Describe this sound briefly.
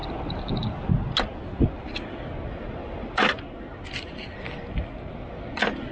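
Sharp clicks and knocks of small metal finds being handled on a fishing magnet.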